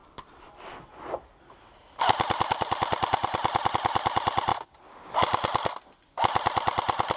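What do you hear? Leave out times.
Airsoft STG 44 replica firing on full auto in five rapid bursts.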